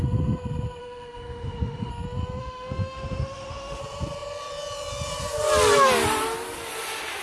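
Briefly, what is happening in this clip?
FPV quadcopter on a Blackout mini H-quad clone frame, its electric motors and propellers whining as it flies, the pitch wavering with throttle.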